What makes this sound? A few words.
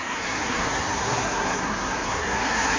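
ambulance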